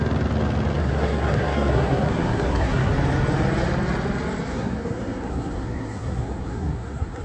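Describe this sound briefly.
Light spraying helicopter flying low overhead.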